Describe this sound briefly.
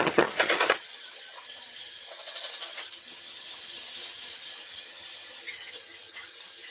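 Handheld electric power tool working wood, its motor whining steadily with a high hiss.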